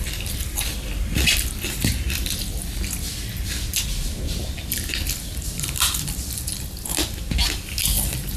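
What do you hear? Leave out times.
A person chewing mouthfuls of rice and chicken curry eaten by hand, with fingers squishing the rice in a steel bowl: many short, irregular, wet crackly clicks.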